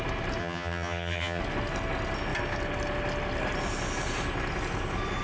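A fishing boat's engine running steadily, with a steady mechanical whine over it that stops with a sharp click about two seconds in; a higher whine starts near the end.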